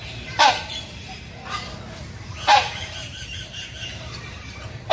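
Buceros hornbill giving loud, short honking calls, three in a row about two seconds apart, each dropping in pitch: a male's mating call to a female.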